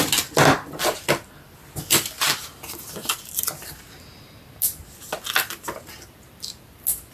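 Irregular short rustles and light clicks of paper and 3D foam adhesive dots being handled as the dots are stuck onto the back of a vellum paper star.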